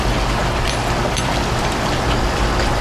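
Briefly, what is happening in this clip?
Silicone basting brush dabbing barbecue sauce onto smoked chickens on a metal sheet pan, with a few light clicks and taps spread through, over a steady low hum.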